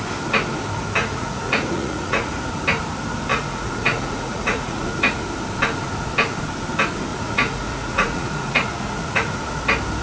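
Regular mechanical ticking, evenly spaced at a little under two ticks a second, over a faint steady hum.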